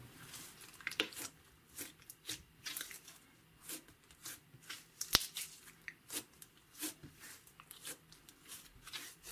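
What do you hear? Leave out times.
Hands squeezing, pressing and stretching a sticky clear slime mixed with crushed makeup and glitter, making irregular crackles and small pops as it sticks and pulls apart.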